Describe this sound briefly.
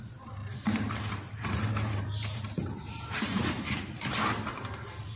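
Kittens scrambling in and around a cardboard box: claws scratching and paws bumping on the cardboard in short, irregular scuffles.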